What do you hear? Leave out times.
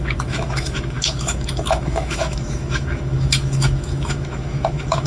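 A person chewing crunchy iceberg lettuce salad close to the microphone: many small irregular crunches and mouth clicks.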